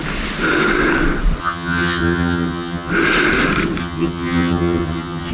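A person breathing slowly and softly close to the microphone, one breath about every two and a half seconds, with a few faint ticks.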